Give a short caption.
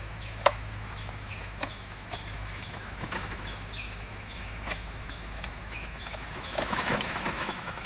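Steady high-pitched insect drone of a tropical forest, with a low steady hum beneath it and a few sharp clicks scattered through.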